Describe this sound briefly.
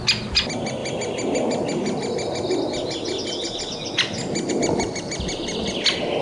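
Great spotted woodpecker giving its sharp, single 'kik' warning call over and over at uneven intervals, sometimes several in quick succession.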